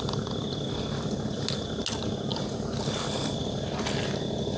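Small boat engine running low and steady, with a thin steady insect trill above it. One sharp click or knock about two seconds in.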